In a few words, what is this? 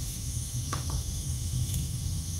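frying pan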